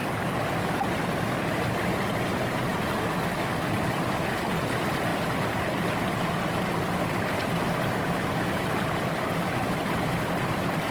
種瓜坑溪, 埔里鎮 Nantou County, Taiwan - the river
Brook, In the river
Zoom H2n MS+XY
19 April, ~16:00